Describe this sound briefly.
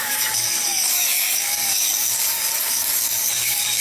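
A handheld power tool running on metalwork, its motor pitch wavering as the load changes.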